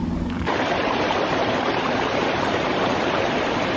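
Shallow rocky mountain stream running over stones: a steady rushing hiss that cuts in under a second in, after a brief low hum.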